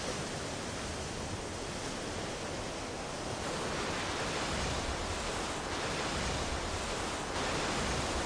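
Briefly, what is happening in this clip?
Storm ambience.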